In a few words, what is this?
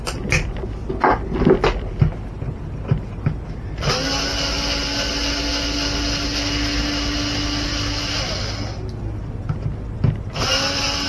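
electric screwdriver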